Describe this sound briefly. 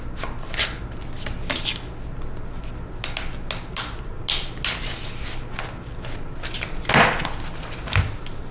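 Sheets of printer paper rustling and flapping as a stack of printed pages is lifted, leafed through and laid down on a desk, with short taps and knocks scattered throughout.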